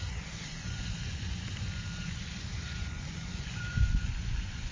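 A vehicle's reversing alarm beeping, a short single-pitch beep about once a second. Under it, wind rumbling on the microphone, with a thump about four seconds in.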